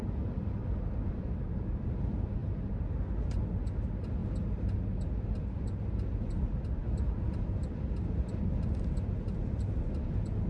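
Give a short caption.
Steady low road and engine rumble of a car driving at highway speed, heard from inside the cabin.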